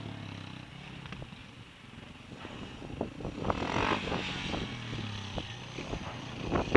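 Yamaha WR250's single-cylinder four-stroke engine through an Arrow aftermarket exhaust, ridden away and back. It fades as the bike moves off, revs up again about three and a half seconds in, and grows louder near the end as the bike comes back.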